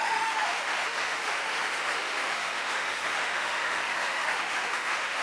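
An audience applauding, a steady even clapping.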